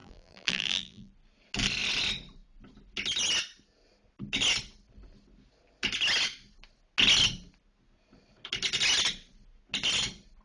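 A Moen shower cartridge and cartridge puller squeaking as they are twisted in the valve body, in about ten short strokes, roughly one a second. The cartridge is being worked loose and drawn out of the tub-and-shower valve.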